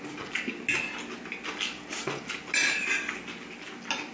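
Metal fork clinking and scraping against a dinner plate while picking up rice and chicken: scattered light clinks, the loudest a little past halfway with a brief ring.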